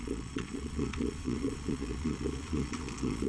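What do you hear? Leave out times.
Mother cat purring while nursing her newborn kittens: a low, rhythmic rumble, with a few faint ticks over it.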